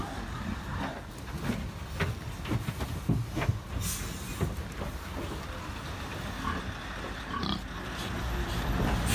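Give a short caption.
Pigs grunting and shuffling, packed in a livestock trailer, with a few sharp knocks against the trailer's metal sides.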